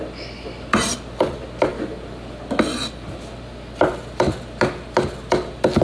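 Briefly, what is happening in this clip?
Kitchen knife chopping mushrooms on a wooden cutting board.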